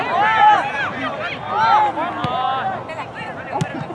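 Indistinct shouting voices of players and spectators carrying across an outdoor soccer field, with one sharp knock near the end.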